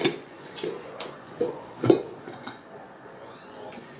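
A ceramic plate and cake mould knocking and clinking against each other and the table, about six separate knocks over the first three seconds, as a chocolate bundt cake is turned out of its mould onto the plate.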